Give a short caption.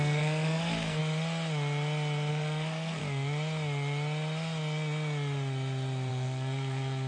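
Large two-stroke chainsaw cutting through trembesi wood at full throttle.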